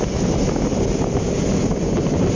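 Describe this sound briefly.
Steady wind buffeting the microphone over road and traffic noise from a vehicle moving at speed in traffic.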